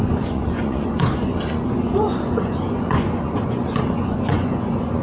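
A basketball bouncing on a concrete court: about five sharp, irregularly spaced thuds.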